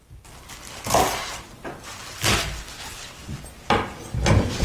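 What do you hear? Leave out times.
Chef's knife cutting through a bunch of green plant stems onto a wooden cutting board.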